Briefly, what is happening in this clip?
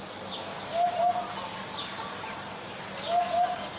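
Eurasian hoopoe calling.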